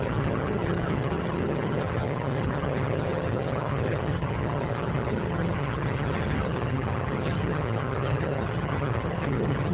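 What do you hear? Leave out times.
Steady low hum with a noisy hiss over it, unchanging throughout.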